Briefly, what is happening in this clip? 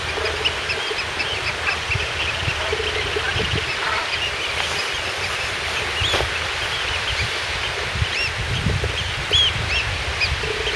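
Birds calling: many short, high calls repeated at irregular intervals, with some lower calls now and then, over a steady hiss.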